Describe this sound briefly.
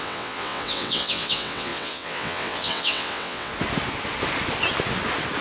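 A bird calling over and over.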